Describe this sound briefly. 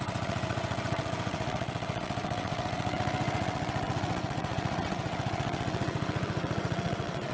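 16 horsepower cast-iron Briggs & Stratton engine of a 1974 Allis Chalmers 716 hydrostatic garden tractor running steadily with a rapid, even beat.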